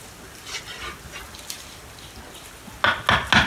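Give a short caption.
Wooden mallet driving a chisel into the trunk wood of a large sanh (Ficus) bonsai.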